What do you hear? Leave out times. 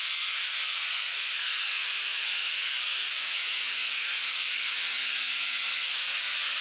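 Steady heavy rain, an even unbroken hiss.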